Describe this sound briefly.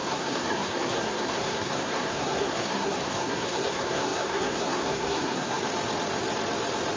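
Jiangdong 8 hp single-cylinder diesel engine running steadily under load, belt-driving a coffee mill that is grinding dried coffee.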